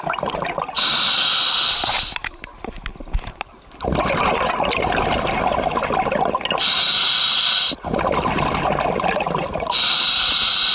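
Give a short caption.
Scuba regulator breathing underwater.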